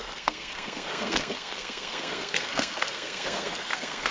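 Water running steadily through a beaver dam, with sloshing and several short splashes.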